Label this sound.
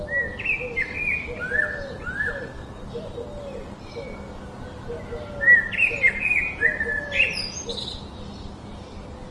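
birds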